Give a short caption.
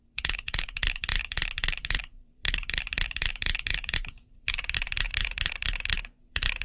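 Fast typing on a stock Portico68 BL mechanical keyboard fitted with MMD Princess Linear 53g switches and Cherry-profile ABS keycaps.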